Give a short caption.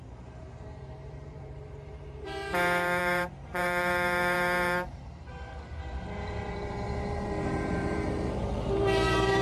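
Passing semi trucks sounding air horns.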